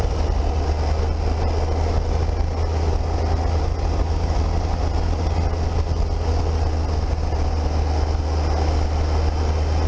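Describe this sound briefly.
Triumph Speed Triple motorcycle's three-cylinder engine running steadily at a cruise on the open road, with a constant deep low rumble.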